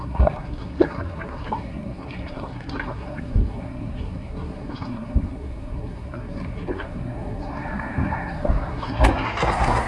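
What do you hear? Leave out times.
Small waves lapping and trickling among shoreline rocks.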